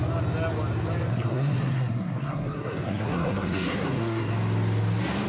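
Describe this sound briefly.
A big truck engine running hard and revving, its pitch rising and falling, with people talking over it.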